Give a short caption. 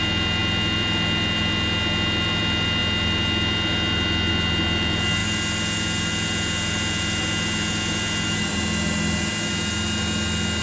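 Steady drone and whine of a helicopter's engine and rotor, with several constant high tones.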